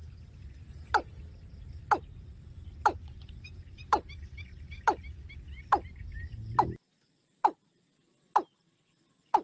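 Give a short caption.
Watercock calling.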